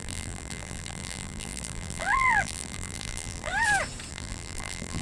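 Cat mewing softly three times, each short mew rising and then falling in pitch.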